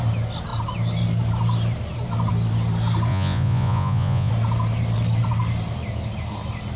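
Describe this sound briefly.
Outdoor bird ambience over a steady high insect drone.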